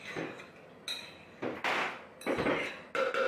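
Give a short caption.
A metal fork scraping and tapping mashed banana off a ceramic plate into a plastic blender jug. There are several sharp clinks and scrapes.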